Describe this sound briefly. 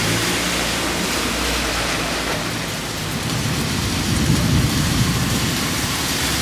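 Rain falling steadily during a thunderstorm, a continuous hiss of drops on the street.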